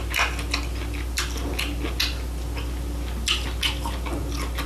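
Close-miked chewing and lip-smacking: a run of sharp, wet mouth clicks at irregular intervals, the loudest about half a second in, over a low steady hum.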